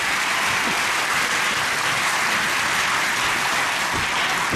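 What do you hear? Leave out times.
Arena audience applauding, a steady, even clapping that carries through without a break.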